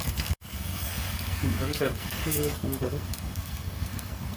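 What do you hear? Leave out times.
A lit gas-stove burner runs with a low, steady noise, joined by a few faint clicks and taps.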